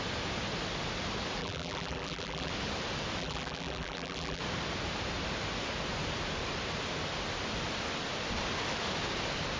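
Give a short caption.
The 40-metre Ézaro waterfall of the Xallas river, pouring down the granite into its pool.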